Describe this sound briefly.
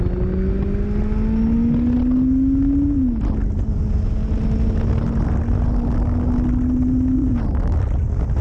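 Kawasaki Z800 inline-four engine accelerating hard.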